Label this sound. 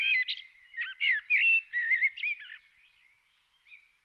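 bird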